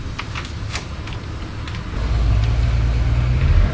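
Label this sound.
vehicle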